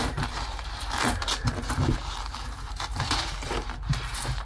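Costume jewelry handled on a tabletop: metal chains and a rhinestone necklace rustling and clicking against each other as they are picked up, with one sharp click about a second in.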